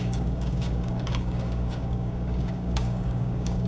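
Scattered light clicks and taps as hands handle a robot arm and its cables, over a steady low hum.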